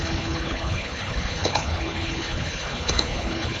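Computer mouse clicking twice, about a second and a half apart, each time a quick double click, over a faint steady hum.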